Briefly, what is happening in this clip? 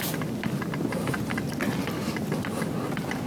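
Footsteps on a cleared sidewalk: scattered small clicks and ticks.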